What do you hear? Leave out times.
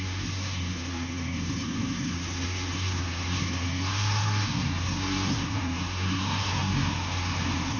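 A remote-control lawn mower's 35cc two-stroke petrol engine running fast as it cuts grass.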